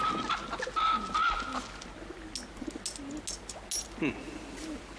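Caged chickens calling: a few held, slightly wavering high calls in the first two seconds, then scattered light clicks and a short falling call near the end.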